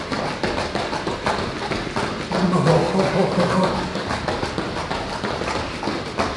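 Bare feet of two people running in place with high knees on gym mats, landing in a quick, even rhythm of soft thuds. About two seconds in, a voice sounds briefly over the footfalls.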